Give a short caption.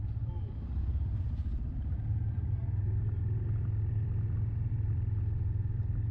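Small motorcycle engine running as it is ridden.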